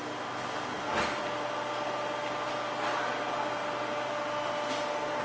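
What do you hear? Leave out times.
Steady machinery noise of a plastic injection moulding machine running, a constant hum with occasional light clicks and knocks.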